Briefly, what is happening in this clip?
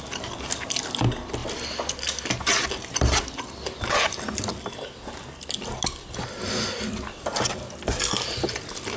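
Close-miked eating sounds of two people eating rice by hand: wet chewing and lip-smacking, with many sharp clicks and taps as fingers gather rice against a metal tray.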